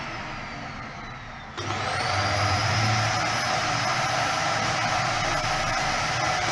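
Workshop vacuum cleaner running, sucking dust off a concrete floor. Its motor pitch sinks slowly, then about one and a half seconds in jumps sharply back up and holds steady.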